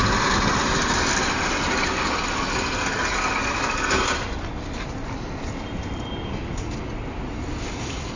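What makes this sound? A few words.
hoist winch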